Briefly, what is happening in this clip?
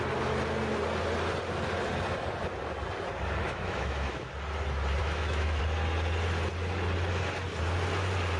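Heavy diesel truck engines running close by: a steady low drone under a broad hiss.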